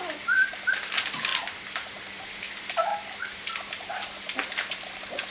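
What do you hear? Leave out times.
Five-week-old English springer spaniel puppies giving small scattered squeaks and whimpers, one sliding down in pitch.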